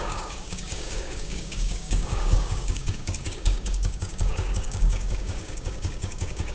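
A fan brush dabbing dark paint onto watercolor paper, a quick irregular run of soft taps as the foliage is stippled.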